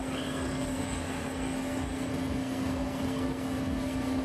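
Machinery of a robot-loaded CNC lathe cell running: a steady hum over a haze of noise, with a short rising whine about half a second in that levels off.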